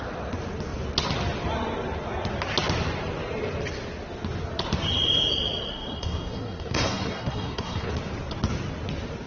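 Ball thuds on an indoor court during a match, several separate hard impacts over a steady hall background of indistinct player voices. About four and a half seconds in comes a brief high-pitched tone.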